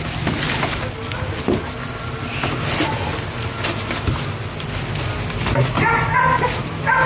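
Red-nose pit bull puppies giving a few short high whimpers near the end, over a steady high insect-like buzz, with a couple of sharp knocks.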